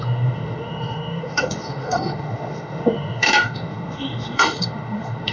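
Eating by hand from stainless-steel plates: fingers mixing rice against the metal with small clicks and mouth sounds, and two louder ringing clinks of steel about three and a half and four and a half seconds in.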